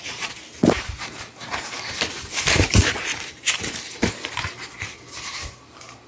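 Clear plastic bag crinkling and rustling in short bursts as a fitted cap is pulled out of it and handled. A sharp knock about half a second in is the loudest sound, with a second, smaller knock about three and a half seconds in.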